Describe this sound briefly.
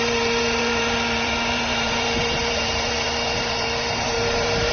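Italian HSD spindle of a CNC wood-carving router running with a steady whine while its bit routes grooves in a wood panel.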